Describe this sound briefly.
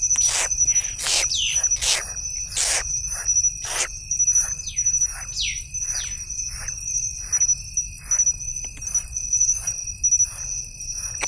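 Crickets and other insects calling.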